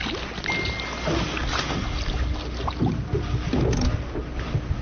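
Low steady rumble of a small boat on the water, with scattered knocks and thumps of handling aboard, the loudest a little before four seconds in.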